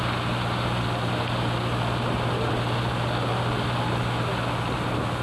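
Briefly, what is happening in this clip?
Cruise boat's engine running with a steady low hum, under a constant rushing noise of wind and water past the moving boat.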